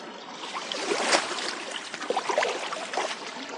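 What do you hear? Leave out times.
Water splashing and sloshing in the shallows as a dorado is released back into the reservoir, in irregular splashes.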